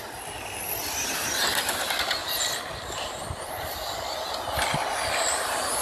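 Electric RC cars running: high motor whines rise and fall several times over a steady rushing noise, with a quick rattle of clicks a little over a second in.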